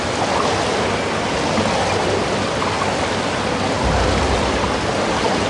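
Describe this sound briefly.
Steady ambience of an indoor swimming pool hall: an even wash of water and room noise with no distinct events.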